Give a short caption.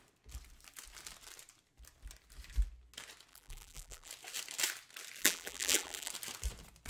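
Crinkling of crumpled plastic wrapping handled close to the microphone, in irregular bursts with short pauses and a few soft bumps against the table.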